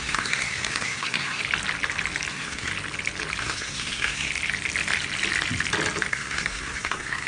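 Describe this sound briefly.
Breaded chicken nuggets sizzling and crackling in hot oil in a frying pan, with a few knocks of a slotted spoon against the pan as pieces are lifted out.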